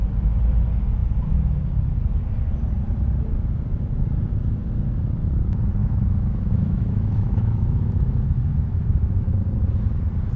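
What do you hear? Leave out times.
Wind buffeting an action camera's microphone in open ground.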